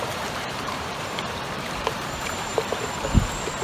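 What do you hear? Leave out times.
Shallow, rocky mountain creek flowing steadily.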